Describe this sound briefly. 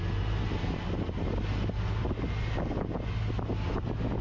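Off-road vehicle engine running under way, with low rumble and scattered rattling.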